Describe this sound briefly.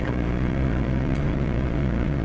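Ninja countertop air fryer oven's fan running with a steady hum.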